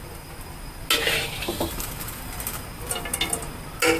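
Metal spatula striking a metal wok: one clink about a second in, then two loud, ringing clanks near the end.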